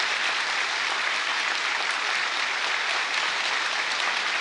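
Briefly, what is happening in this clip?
Large seated audience applauding, a long, steady round of clapping from many hands.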